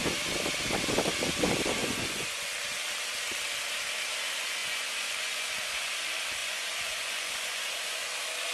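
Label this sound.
hot air welder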